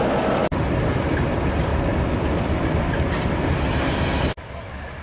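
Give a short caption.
Diesel locomotive engines running, in a string of short clips.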